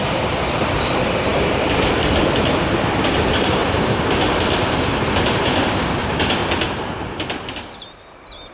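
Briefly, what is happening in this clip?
Express passenger train hauled by a Škoda class 350 electric locomotive approaching and passing close by, growing steadily louder to a peak. Its wheels clatter rhythmically over the rail joints as the coaches go past.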